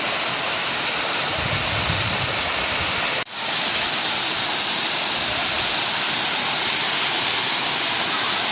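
Steady rush of a forest waterfall running in full, forceful flow. It cuts out for an instant about three and a half seconds in, then fades back up.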